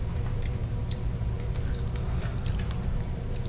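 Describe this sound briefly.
Two toddlers chewing and smacking their lips as they eat, with many small wet clicks scattered throughout, over a steady low hum.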